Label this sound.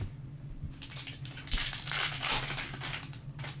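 foil wrapper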